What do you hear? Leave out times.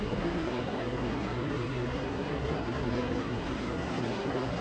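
A 1930s R1-9 vintage subway train running on the rails, heard as a steady, loud rumble of wheels on track with a few sharp clicks.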